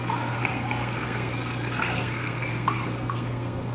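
Hibiscus drink trickling faintly through a mesh strainer into a stainless steel bowl as it is strained, with a few small drips, over a steady low hum.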